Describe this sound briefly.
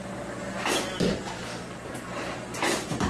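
Toy foam-dart blaster in use: three pairs of sharp clacks and thumps from the blaster firing and its darts striking.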